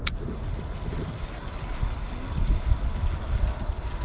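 Wind buffeting the microphone in an uneven low rumble, with one sharp click about a quarter second in.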